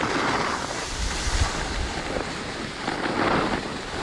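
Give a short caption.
Skis hissing and scraping over packed snow through a run of turns.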